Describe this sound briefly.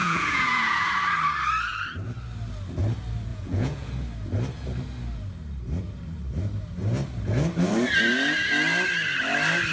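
BMW M3 E36's straight-six engine revving hard and over and over while drifting, with the tyres squealing through long slides.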